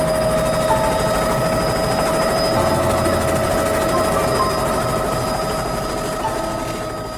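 Helicopter cabin sound in flight: a steady whine over the fast, even beat of the rotor, fading out near the end.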